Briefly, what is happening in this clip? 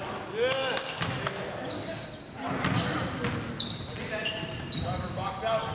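Basketball game in a gym: the ball dribbling on the hardwood floor and players' voices, echoing in the large hall.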